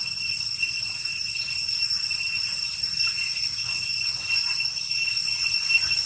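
Steady high-pitched insect chorus ringing without a break, a shimmering drone typical of cicadas in tropical forest.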